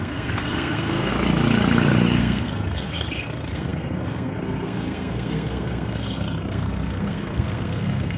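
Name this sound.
engine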